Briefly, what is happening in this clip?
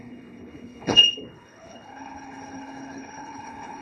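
Ship's watertight door.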